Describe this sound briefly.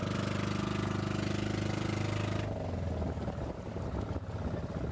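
Outrigger boat's engine running steadily with a fast, even firing rhythm.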